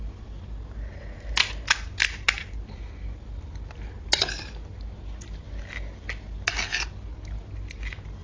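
Eating sounds of pani puri with dishes and cutlery: a quick run of four sharp clicks about one and a half seconds in, a longer crackling burst around the middle and another later, and one more click near the end.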